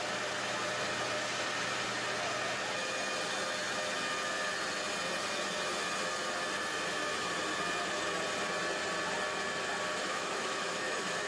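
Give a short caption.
Steady rushing noise of pumps and churning water in a crab-processing plant's tanks.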